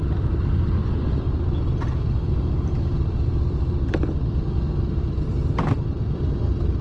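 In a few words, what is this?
boat engine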